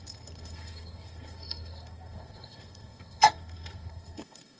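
Rooster with faint clucks over a steady low hum, and one short, sharp sound about three and a half seconds in, the loudest thing heard.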